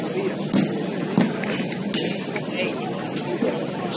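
Three sharp knocks, the loudest just under half a second in, then two more about half a second apart, over faint distant voices.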